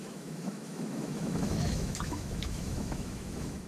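Wind buffeting the fishing tent and the microphone, a gust of low rumble building about one and a half seconds in, with a few short clicks in the middle.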